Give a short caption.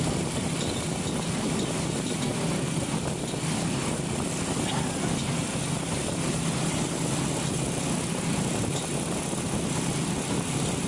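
Motorcycle engine running steadily while riding along, a constant low drone under an even rush of wind and road noise.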